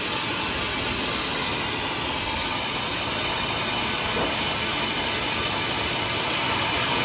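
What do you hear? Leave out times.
Band sawmill blade cutting lengthwise through a large teak log, with a steady hissing saw noise over the running machine.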